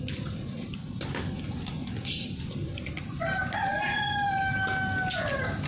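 A rooster crows once, a long level call of about two and a half seconds that starts halfway through and drops in pitch at the end. Around it come scattered sharp clicks of a cat crunching dry kibble from a bowl.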